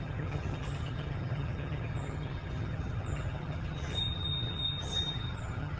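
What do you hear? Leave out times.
Wild birds chirping and trilling in forest over a steady low background rumble.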